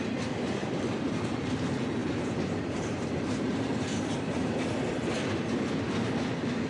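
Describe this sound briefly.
Freight train rolling past close by, its wheels clattering steadily over the rail.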